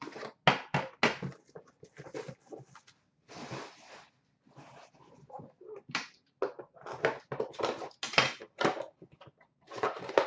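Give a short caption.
Cardboard packaging of an Upper Deck The Cup hockey box handled and opened: a rapid string of crackles, scrapes and knocks as the outer box is slid off its metal tin.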